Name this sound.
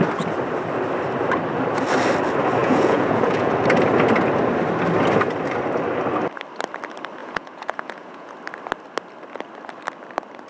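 floodwater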